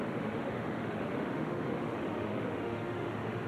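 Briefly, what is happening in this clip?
A steady, unbroken wash of noise with a low hum underneath, from many hot-air balloon inflation fans running at once as envelopes are filled in the hangar.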